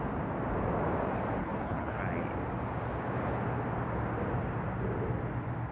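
Steady outdoor rumble and hiss, with a low hum that comes in about halfway through.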